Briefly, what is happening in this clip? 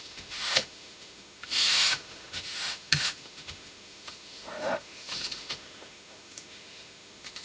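Hands rubbing, pressing and sliding on thin balsa fuselage sides as a side is seated onto its formers: scattered short scrapes and light taps.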